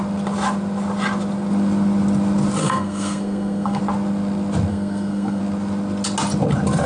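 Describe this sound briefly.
Daikon radish being peeled with a Y-peeler over a wooden cutting board, with scattered light clicks and taps.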